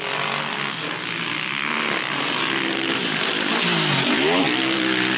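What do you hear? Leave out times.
Motocross bikes running laps on a dirt track, engines revving up and falling back over and over as the riders work the throttle.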